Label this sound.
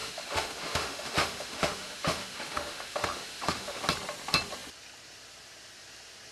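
power hammer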